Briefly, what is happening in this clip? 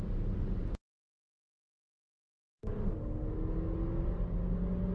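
Mercedes-AMG A45's turbocharged four-cylinder engine under full-throttle acceleration at high speed, heard from inside the car, its pitch climbing slowly along with road and wind noise.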